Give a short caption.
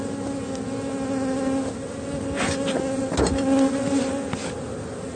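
Honeybees buzzing around the hives, several wing tones wavering up and down. A few sharp knocks from the hive covers and smoker being handled.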